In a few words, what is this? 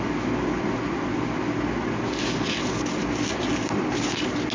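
rat cage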